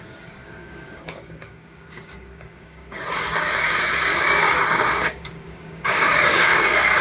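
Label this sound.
paper cutting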